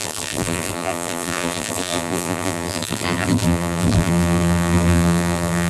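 Sharp plastic clicks from a finger-prick lancing device as a lancet is loaded and the device is cocked and fired, a few clicks over the first three seconds. In the second half a low steady drone comes in, the loudest sound in the stretch.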